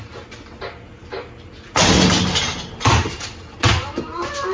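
Basketball being bounced, a few single dribbles, with one louder bang about two seconds in that rings on for about a second.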